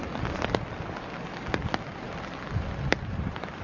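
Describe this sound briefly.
Steady winter rain falling, with many sharp raindrop ticks scattered through it, over the low thuds of footsteps walking on a wet wooden boardwalk.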